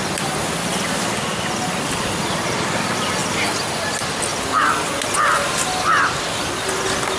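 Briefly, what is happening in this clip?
Birds calling now and then, short chirps and a few quick falling notes, over a steady outdoor hiss.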